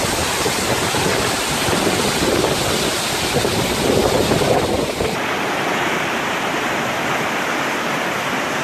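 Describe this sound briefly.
Waterfall pouring down a rock face close by: a loud, even rush of falling water and spray, with gusts of wind buffeting the microphone.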